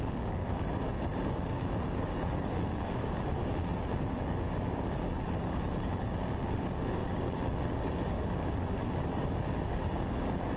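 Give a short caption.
Steady drone of a light propeller airplane's engine and propeller in flight, heard through a camera mounted on the wing.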